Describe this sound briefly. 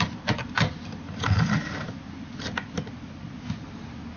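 Metal-on-metal handling of a Hasselblad 1000F body as its 45-degree prism viewfinder is fitted on.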